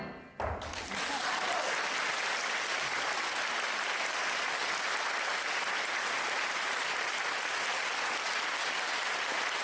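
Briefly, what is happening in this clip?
Concert audience applauding steadily after a piano duet ends.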